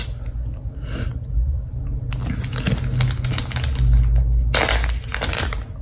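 Clear plastic zip-top bag crinkling as it is handled, with a louder crackle a little before the end as its seal is pulled open.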